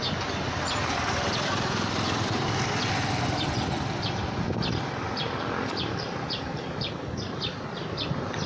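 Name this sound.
chirping animal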